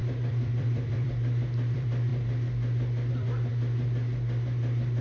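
A steady low hum, unchanging throughout, as from a motor or appliance running.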